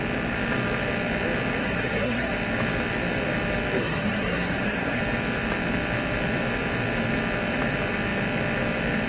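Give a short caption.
Steady electrical hum and hiss with many fixed tones, from a microphone that is not working properly.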